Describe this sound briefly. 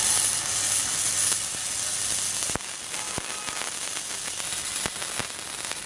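Gasless (flux-core) MIG welding arc from an ESAB HandyArc MIG 200i at its 4 mm setting, filling a gapped butt joint between steel plates: a steady, loud crackle with scattered sharp pops.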